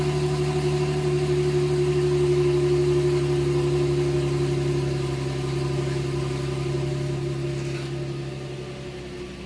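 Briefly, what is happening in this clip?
Infiniti G37 sedan's 3.7-litre VQ V6 idling steadily through a catalytic-converter-delete exhaust with test pipes.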